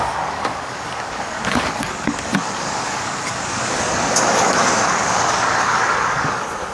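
Footsteps and a few sharp knocks and clicks as a Mazda Miata's driver's door is opened, then a broad rushing noise that swells in the middle and fades before the end.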